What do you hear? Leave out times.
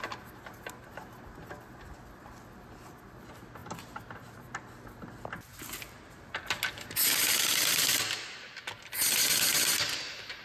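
Light knocks and clicks as the rear wheel goes onto the hub.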